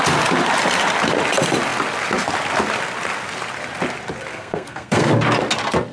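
A person crashing down through a suspended office ceiling onto a desk, with a continuous clatter of knocks and thuds as debris and desk items are knocked about. A louder, heavier crash about four and a half seconds in, then it dies away.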